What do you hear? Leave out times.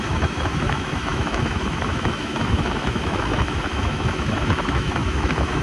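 A boat's motor running steadily under way, with wind rumbling on the microphone.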